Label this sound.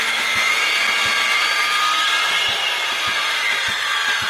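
circular saw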